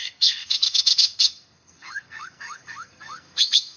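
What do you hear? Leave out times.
Long-tailed shrike (cendet) calling: a rapid string of sharp chirps and sweeping whistled notes.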